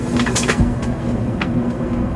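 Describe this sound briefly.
Cabin noise inside an N700A Shinkansen car running at speed: a steady low rumble of running gear and air, with scattered sharp clicks and creaks.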